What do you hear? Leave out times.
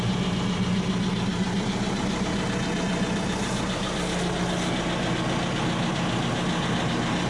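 John Deere 6120E tractor's four-cylinder diesel engine idling steadily, heard from inside the cab.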